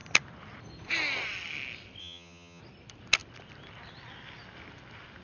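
Casting with a baitcasting reel: a sharp click just after the start, then the spool whirring as line pays out and slowing over about a second, and another sharp click about a second and a half later.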